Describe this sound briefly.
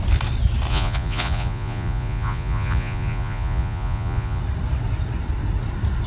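Steady high-pitched insect buzzing in the outdoor background.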